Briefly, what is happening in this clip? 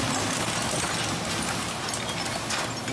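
Twin-shaft industrial shredder tearing up a whole motorcycle: a loud, steady crushing of metal and plastic, with frequent sharp cracks and bangs.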